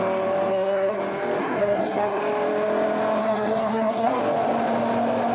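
East Broad Top narrow-gauge train, the M7 and its passenger coaches, rolling slowly past. A steady drone of several tones slowly drifts in pitch over the rumble of wheels on rail.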